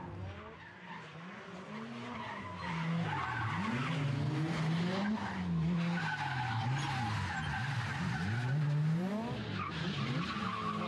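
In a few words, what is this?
drifting car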